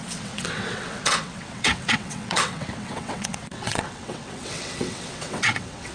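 Handling noise: a hand touching and adjusting the camera, giving a scatter of about six sharp clicks and knocks. The loudest come about one and a half seconds in and near the end.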